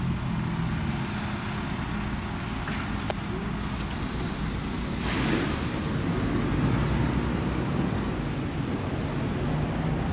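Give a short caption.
Semi-truck diesel engine running steadily.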